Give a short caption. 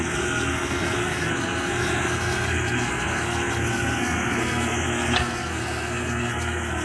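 Crawler excavator's diesel engine running steadily, a continuous hum with a held tone over it, and a couple of faint knocks.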